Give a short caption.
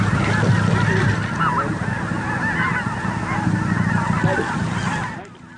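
A large flock of geese in flight calling, many honks overlapping into a continuous clamor.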